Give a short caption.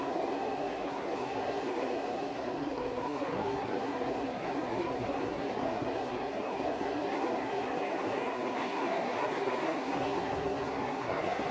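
Freight wagons squealing steadily and high-pitched as a train of hopper wagons rolls slowly into the station. After a sudden cut, a long freight train of open coal wagons rolls past the platform.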